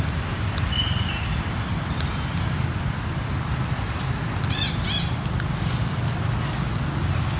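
Outdoor background with a steady low rumble, a faint short chirp about a second in, and two short high-pitched calls in quick succession about five seconds in.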